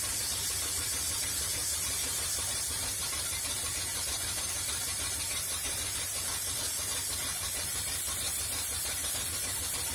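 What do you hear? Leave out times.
1974 Condor II motorhome engine idling steadily with its air cleaner off, heard close up in the open engine bay, with a steady hiss over the top.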